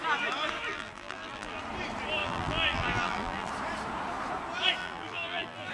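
Indistinct shouts and calls from players and spectators at an outdoor football match, with one louder shout about five seconds in.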